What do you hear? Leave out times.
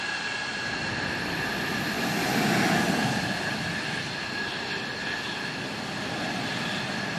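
Fighter jet engines running at ground idle on a flight line, a steady high whine over a constant rumble.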